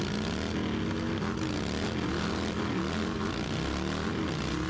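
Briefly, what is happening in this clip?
Motorcycle engine revving hard through a burnout, the rear tyre spinning against the pad.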